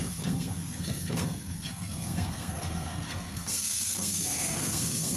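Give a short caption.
Cabin of a PAZ 32054 bus with its ZMZ-5234 V8 petrol engine running steadily.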